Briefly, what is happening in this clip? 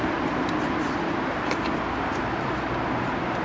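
Steady traffic rumble, with a few faint, short clicks.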